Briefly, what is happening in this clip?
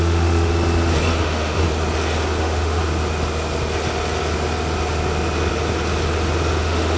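BMW K1100LT's inline four-cylinder engine running steadily under way, its pitch changing in steps a few times as the revs change.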